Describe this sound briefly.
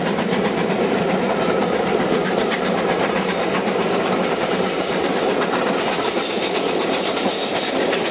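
GWR Castle-class 4-6-0 steam locomotive 5029 Nunney Castle and its train of coaches passing at speed, with steady wheel clatter over the rail joints.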